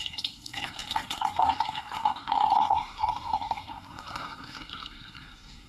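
Peach iced tea poured from an aluminium can into a ceramic mug, the liquid splashing into the mug as it fills. The pour is loudest in the middle and trails off to a thin trickle near the end.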